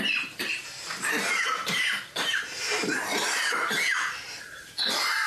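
A sick man coughing in a prolonged fit, one harsh cough after another, from a TV drama's soundtrack.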